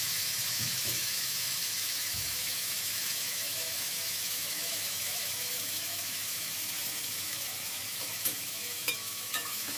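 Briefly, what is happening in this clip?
Sliced onions sizzling steadily as they fry in hot oil in an aluminium pot, already browned.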